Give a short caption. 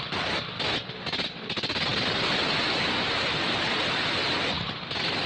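Small ketinting longtail-boat engine running hard at high throttle, spinning an air propeller: a loud, rapid, clattering engine note mixed with the rush of propeller wind. It dips briefly several times.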